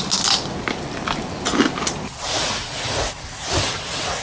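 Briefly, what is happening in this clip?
Crunchy bites into sauce-coated fried chicken.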